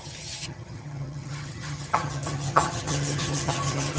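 Knife cutting and scraping through a raw mutton leg in a plastic bowl, with a few light knocks about two and three seconds in, over a low steady hum.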